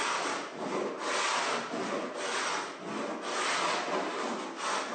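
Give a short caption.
Hand paint scraper with a carbide blade dragged in quick repeated strokes across an old hardwood floor, rasping off the rough, textured old finish.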